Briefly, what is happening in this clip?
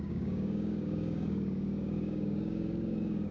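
Ducati Panigale V4 sportbike engine running at low revs as the bike rolls slowly.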